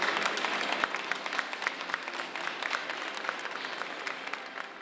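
A crowd applauding, dense clapping that fades out toward the end.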